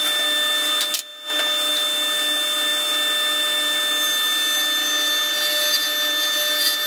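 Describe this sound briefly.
Table saw running steadily with a high motor whine as long boards are ripped into narrow strips.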